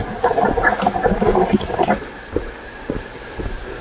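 Footsteps and the rustle of grass and undergrowth as a person walks along an overgrown forest trail: a quick run of light, irregular rustles and crunches for about two seconds, then fainter scattered steps.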